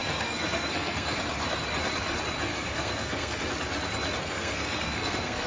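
Core-filling puffed snack extruder machine running: a loud, steady mechanical noise with a low motor hum and a faint, steady high whine.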